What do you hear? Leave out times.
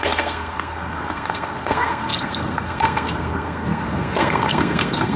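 Tennis ball pops: a ball bounced before the serve.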